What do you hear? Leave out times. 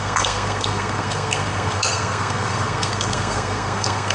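Chopsticks clicking and tapping irregularly against a ceramic plate and bowl during a meal, each click with a short high ring, over a steady low hum.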